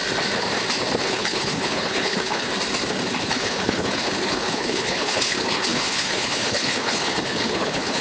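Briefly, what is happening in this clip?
Express passenger train running at speed, heard from a coach window: a steady rush of wind and running noise, with the wheels clicking over the rail joints.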